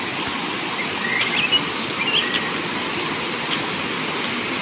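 A faint, steady rush of water from a rocky river with rapids, with a few short bird chirps about one and a half and two and a half seconds in and again near the end.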